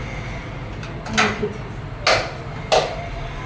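Three sharp clacks of hard kitchen objects being knocked or set down, a little under a second apart, each with a brief ring.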